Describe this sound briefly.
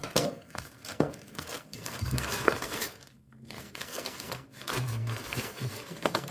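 Plastic courier mailer crinkling and crackling as it is cut with scissors and pulled open by hand, with a few sharp snips.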